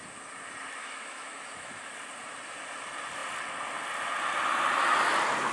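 Road vehicle passing close by: a rushing noise that swells to its loudest about five seconds in, then eases off.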